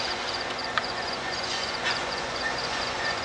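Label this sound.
train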